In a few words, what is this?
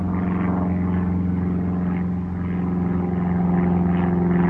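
engine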